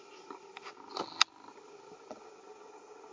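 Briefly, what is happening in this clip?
Scattered soft clicks and taps.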